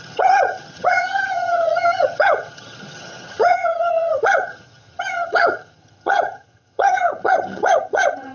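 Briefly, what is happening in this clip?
Plush toy dog giving out a string of short, high barks at the same pitch.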